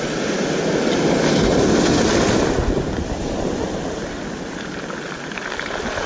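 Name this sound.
waves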